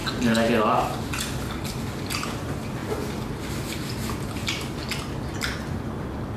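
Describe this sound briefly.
People eating a seafood boil with their fingers: chewing and many small, sharp clicks of food and tableware, over a steady low room hum.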